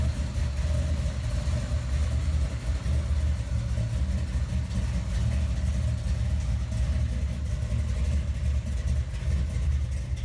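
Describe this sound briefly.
Supercharged Dodge Dakota race truck's engine idling steadily and loudly.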